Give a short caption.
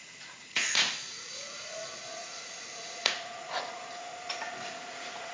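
TIG welder tacking a new hardtail tube onto a motorcycle frame.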